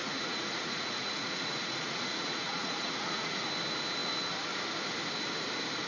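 Steady rushing background noise with a thin, steady high whine running through it.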